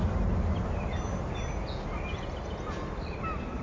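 Outdoor night ambience: a steady low rumble with scattered faint, short chirps and calls of small animals above it. The rumble eases slowly.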